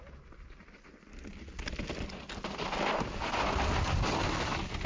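Mountain bike tyres crunching and sliding over loose dirt and gravel as a rider comes down the slope and passes close. The sound grows louder to a peak about four seconds in, then eases off.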